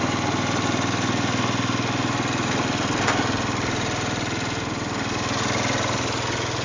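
Cub Cadet 107 garden tractor's Kohler K-241A 10 hp single-cylinder engine running steadily, with one sharp click about three seconds in.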